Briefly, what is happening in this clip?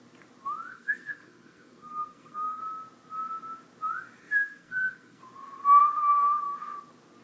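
A person whistling a slow tune.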